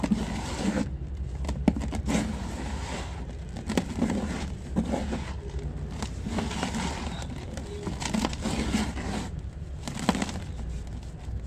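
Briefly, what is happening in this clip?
Dry sand-and-cement chunks being crushed and stirred by hand in a bowl: irregular gritty crunching and scraping with many sharp cracks, over a steady low rumble.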